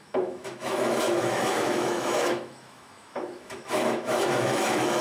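Hand plane shaving along the edge of a white oak tabletop in two long strokes, about two seconds each, to knock the sharp edge off.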